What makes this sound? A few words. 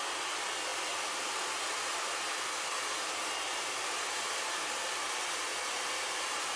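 hair dryer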